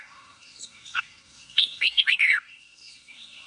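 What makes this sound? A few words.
bulbul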